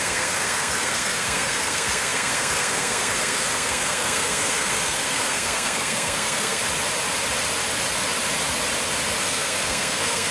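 Waterfall pouring over rock ledges into a pool: a steady rush of falling water.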